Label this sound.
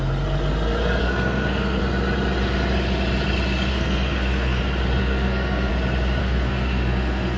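diesel engine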